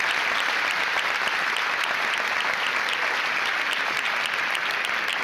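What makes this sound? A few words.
applause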